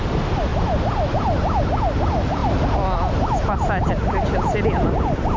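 A siren warbling rapidly up and down, about three quick sweeps a second, starting about half a second in, over steady wind and surf noise.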